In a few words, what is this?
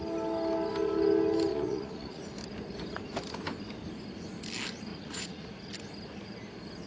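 train horn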